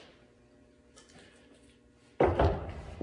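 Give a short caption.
A compound bow shot fired with a back-tension release.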